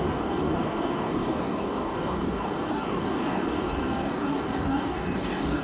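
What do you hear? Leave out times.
New York City Subway 6 train of R62A cars pulling into an underground station and braking: a steady rumble of wheels on rail.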